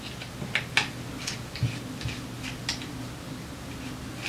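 Small, irregular clicks and ticks of a hex driver and a small screw working against a nylock nut on a plastic drone frame, over a faint steady hum.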